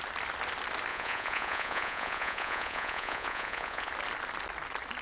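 Theatre audience applauding, a steady clapping that eases off a little near the end.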